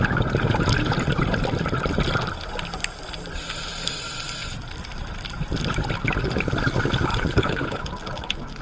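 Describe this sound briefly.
Scuba breathing through a regulator, heard underwater at the camera.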